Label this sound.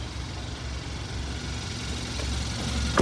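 car door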